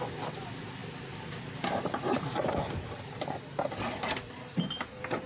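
A few irregular clicks and light knocks of objects being handled, bunched about two to three seconds in, over a steady low background hum.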